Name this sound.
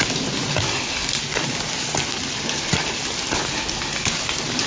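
footsteps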